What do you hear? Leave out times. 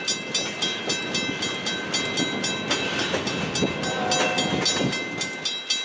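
Freight train of empty centerbeam flatcars and boxcars rolling past: a steady rumble and rattle of wheels and car bodies, with occasional louder clanks over the rail joints. The grade crossing's warning bell rings steadily over it.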